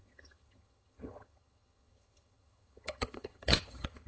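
A swallow of water, then a plastic water bottle being handled, crackling and clicking in the hand, loudest near the end.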